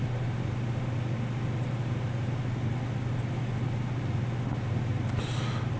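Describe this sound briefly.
Steady low hum with a faint even hiss.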